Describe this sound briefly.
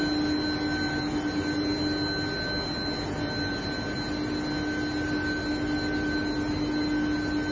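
A steel pipe induction hardening line running: a steady machine drone with several steady whining tones held throughout.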